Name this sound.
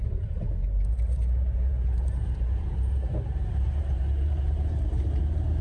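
car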